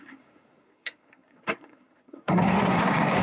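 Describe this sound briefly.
Brother four-thread overlocker (serger) stitching a knit waistband, in two runs.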